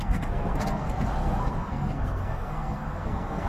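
Steady low rumble of a car's engine and road noise heard from inside the cabin in slow, queued traffic, with a few light clicks about half a second in.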